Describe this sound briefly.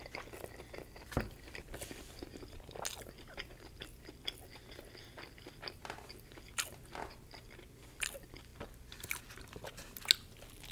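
Close-miked eating of a cheese-stuffed fried mushroom burger.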